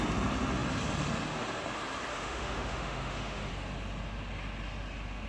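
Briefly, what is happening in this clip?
Emergency doctor's car (NEF) driving past on a wet road.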